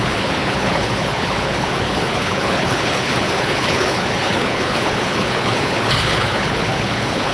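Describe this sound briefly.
Steady machine noise of a running ERSA Versaflow selective soldering system.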